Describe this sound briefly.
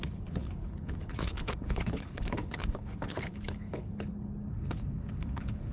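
A small, undersized California halibut flapping and slapping against a kayak deck and being grabbed by hand, giving a run of quick irregular knocks and clicks over a steady low rumble.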